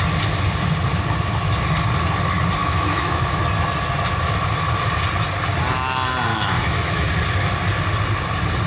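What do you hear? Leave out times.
Metre-gauge passenger train rolling away on the track, a steady low rumble.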